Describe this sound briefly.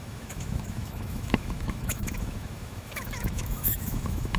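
Footsteps on a sandy, rocky hiking trail, sped up so that the steps come quick and uneven as short knocks and scuffs, over a steady low rumble.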